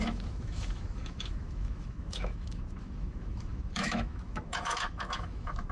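Handling noises of wire, solder and small metal parts: scattered light clicks and rustles, with a busier run of sharp clicks about four to five and a half seconds in.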